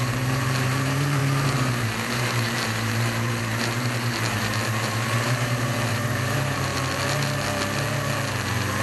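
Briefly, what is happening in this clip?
Parrot AR.Drone 1.0 quadcopter's four electric motors and propellers whirring steadily in flight, heard from a camera mounted on the airframe. The pitch wavers up and down as the motors adjust thrust to hold and steer the drone.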